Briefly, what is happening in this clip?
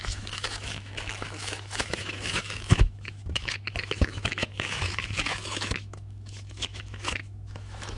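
Paper backing card being torn and peeled off a plastic blister pack, with the plastic crinkling and crackling.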